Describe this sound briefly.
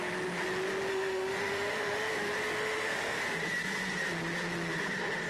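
Dirt-track modified race car's V8 engine heard from inside the cockpit at racing speed, loud and continuous.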